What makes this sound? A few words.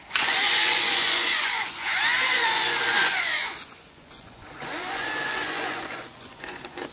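chainsaw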